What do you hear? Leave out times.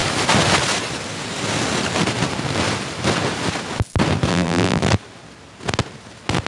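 Close-up crunching and chewing of crispy fried street food.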